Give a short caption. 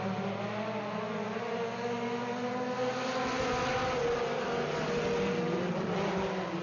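A pack of four-cylinder mini-stock race cars running on a dirt oval, several engines together.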